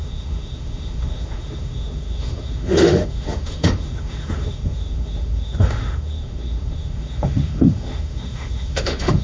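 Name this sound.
stove parts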